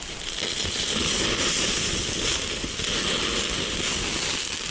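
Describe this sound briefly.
Lamb skewers sizzling on a grill over charcoal, a steady hiss with sharp crackles and pops of dripping fat now and then.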